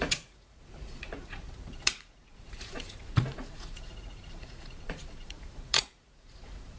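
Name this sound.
folding stock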